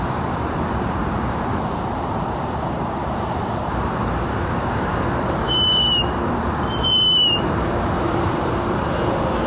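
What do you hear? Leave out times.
A hawk's thin, high whistled calls, four in two pairs.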